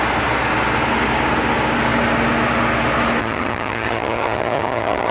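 Cabin noise of a Ferrari GTC4Lusso T under way, a steady hush with the low hum of its twin-turbo V8 beneath. The engine hum grows louder about four and a half seconds in.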